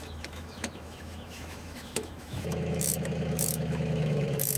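A motor runs steadily at one pitch for a little over two seconds, starting and stopping abruptly, with a few sharp high clicks over it. Before it comes on there is only a low hum and a couple of light clicks.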